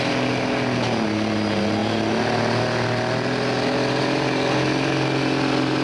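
Diesel Dodge Ram dually pickup engine under full load pulling a weight-transfer sled, a steady drone whose pitch sags about half a second in as the sled takes hold, then slowly climbs as the truck drags it down the track.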